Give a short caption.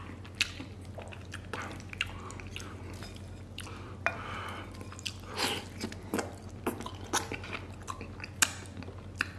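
Close-up mouth sounds of eating braised pork trotter and rice: wet chewing, lip smacks and sucking at the meat, with short clicks of chopsticks against a ceramic bowl.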